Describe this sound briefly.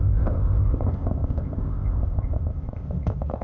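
A car driving slowly, heard from inside the cabin: a low engine and road drone that swells and fades several times as the car speeds up and slows down.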